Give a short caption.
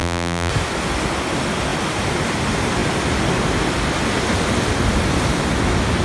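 Ocean surf breaking and churning around coastal rocks: a steady rush of white water, with wind rumbling on the microphone.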